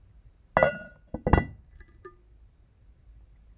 Sound effects > Objects / House appliances
FOODKware Cinematis KitchenAccessories CeramicDesk CeramicTop Put Remove Mid 02 Freebie
Placing and removing a medium ceramic lid on a ceramic surface. This is one of several freebie sounds from my Random Foley | Vol. 4 | Pots & Containers pack.
Sound, Foley, Recording, Zoom, Freebie, Effects, Close, Handling, Mid, Ceramic, PostProduction, Open